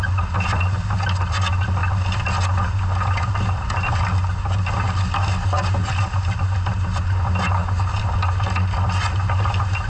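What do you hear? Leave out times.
Underwater sound of a scallop survey dredge under tow over a sandy seafloor: a steady low drone from the towing vessel's engine and propeller, with irregular clicks and rattles from the dredge gear.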